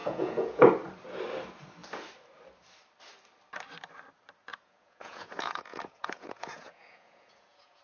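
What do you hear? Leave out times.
Wooden knocks and clatter of a workpiece and tools being handled at a woodworking bench while the piece is set upright and clamped in a bench vise.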